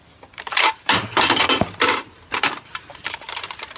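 Plastic clicks and clatter of an Adventure Force toy dart blaster's magazine being swapped in a tactical reload: the empty magazine pulled out and a fresh one pushed in. The loudest rattle comes about a second in, with a few lighter clicks after.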